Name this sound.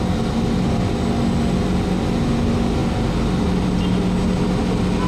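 machinery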